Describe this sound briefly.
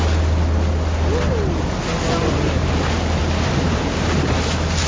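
Boat under way at sea: water rushing and splashing along the hull in repeated swells over a steady low hum, with wind buffeting the microphone.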